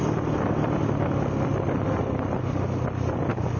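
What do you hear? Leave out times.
Single-cylinder motorcycle engine running on a Honda Tiger carburettor, heard while riding.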